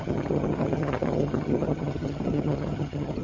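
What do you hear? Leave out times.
Motorcycle-drawn tuk-tuk on the move: the motorcycle engine running steadily, with road noise and many small knocks and rattles from the carriage over a rough road.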